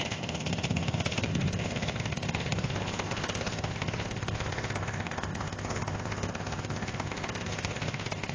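A small fishing boat's motor running steadily at an even speed, with a fast regular beat.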